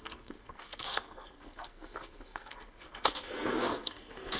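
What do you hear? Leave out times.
Buckwheat noodles being slurped up and chewed.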